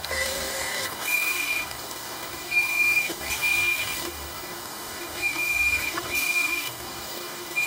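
3D printer's stepper motors whining as the print head moves down to the bed and starts laying the first layer. A steady high whine with a lower hum beneath it shifts pitch and breaks off briefly every second or two as the moves change.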